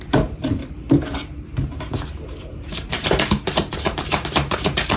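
A deck of tarot cards being handled: a few soft taps, then from about three seconds in a quick, busy run of card flicks and slaps as the deck is shuffled.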